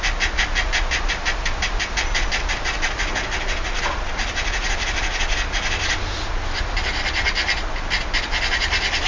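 Drawing pencil scratching across sketchbook paper in quick, even hatching strokes, several a second, pausing briefly about halfway before starting again.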